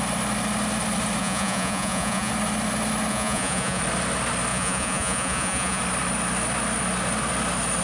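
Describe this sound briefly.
Sakpattana KM AMT corn combine harvester running steadily as it works through standing corn: a continuous engine drone with a thin high whine on top.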